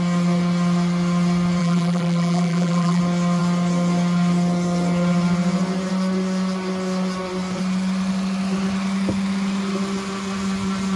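Electric sander motor running with a steady hum, its pitch stepping up slightly about halfway through.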